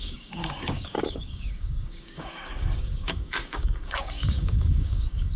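Sharp clicks and light knocks from handling and unhooking a freshly landed bass beside a kayak, a few about a second in and a cluster between three and four seconds in, over a low rumble.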